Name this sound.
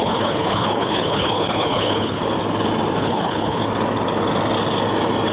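machine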